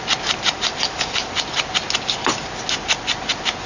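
Quick, even scratchy rubbing strokes, about five a second, as a hand tool is worked over the edges of a pleated cardstock rosette to distress them. One louder tap comes about two and a half seconds in.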